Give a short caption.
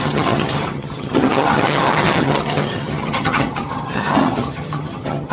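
Heavy homemade cross-country ski-trail groomer being hauled and shoved into place inside a wooden shed.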